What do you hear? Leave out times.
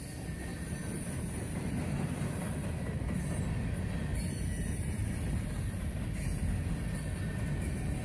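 Freight cars of a CSX manifest train rolling past on steel wheels, a steady rumble with high-pitched wheel squeal.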